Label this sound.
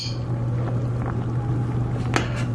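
spoon stirring pot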